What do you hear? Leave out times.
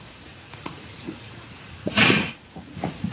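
A few faint clicks over low hiss.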